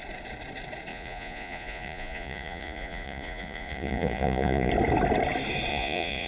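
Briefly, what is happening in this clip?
A scuba diver breathing through a regulator, heard underwater through the camera housing.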